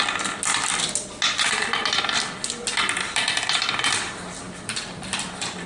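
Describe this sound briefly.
Hard oware counters clicking as they are dropped one by one into the hollows of a wooden oware board and picked up again during sowing. The clicks come in several quick runs, with short pauses between.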